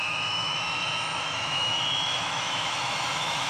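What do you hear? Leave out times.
Airbus AS332 Super Puma's turboshaft engines starting up: a high turbine whine that keeps climbing in pitch over a steady rushing noise as the engines spool up.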